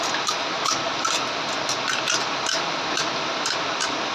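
Crisp pani puri shells being chewed close to the microphone: a string of short, sharp crunches, about three a second.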